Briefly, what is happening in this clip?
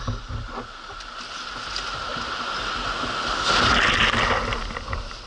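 Fishing kayak being pushed out through shallow surf, with water splashing and washing around the hull and wind buffeting the microphone.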